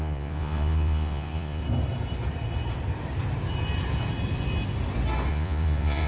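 Coach bus engine running with a deep, steady rumble as the bus pulls up a sandy bank from a ferry pontoon. A vehicle horn toots about three and a half seconds in and again near the end.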